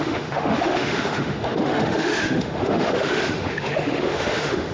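River water running steadily, with small irregular splashes and scuffs as a hooked trout thrashes at the surface.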